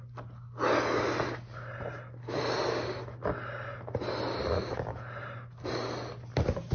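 A latex balloon being blown up by mouth: four long breathy puffs into its neck, each about a second, with short pauses for breath between them. A few short knocks and rubs of the stretched balloon come near the end.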